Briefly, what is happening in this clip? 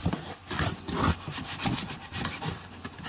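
Scissors cutting packing tape on a cardboard shipping box, with cardboard scraping and rubbing and irregular sharp clicks as the flaps are worked open.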